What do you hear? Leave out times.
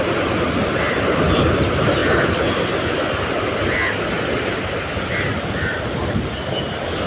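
Sea surf breaking and washing over a rocky shoreline, a steady rush of waves.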